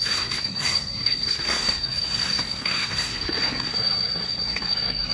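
Mangosteen tree leaves and branches rustling in light, scattered bursts as they are pulled down by hand, under a steady high-pitched tone.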